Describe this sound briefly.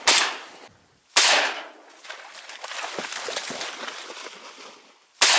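Shotgun shots fired at flying birds.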